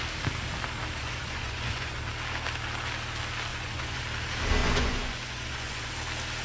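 Car tyres rolling over a gravel and dirt road: a steady crackling crunch of small stones with scattered ticks over a low rumble. A brief louder rush comes about four and a half seconds in.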